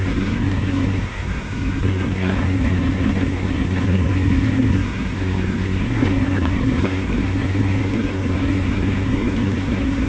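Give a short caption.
Moto Guzzi Stelvio's transverse V-twin engine running steadily under light throttle over rough gravel.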